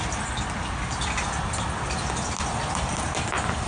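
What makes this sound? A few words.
cat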